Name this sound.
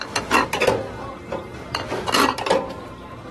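dishes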